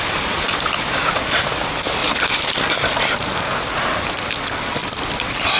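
Burned, fire-roasted cassava root being peeled and eaten by hand: the charred skin breaks off in scattered small crackles and clicks, densest between about one and a half and three seconds in.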